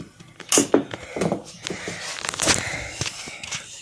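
A light switch clicks sharply under a second in, followed by scattered fainter clicks, knocks and rustling of handling and movement.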